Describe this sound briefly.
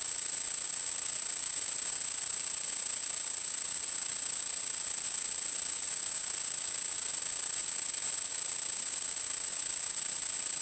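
Steady static hiss with a constant high-pitched whine, the noise of an empty audio channel on a 1.2 GHz analog FPV video link, not the plane itself.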